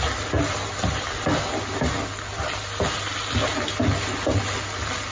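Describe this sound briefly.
Minced meat and peas sizzling in a frying pan, stirred with a wooden spoon that scrapes and now and then knocks against the pan, over a steady frying hiss.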